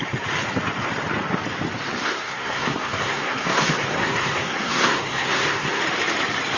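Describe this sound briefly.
Water rushing and splashing at the bow of a sailing dinghy as it passes close, with wind rustling over the microphone.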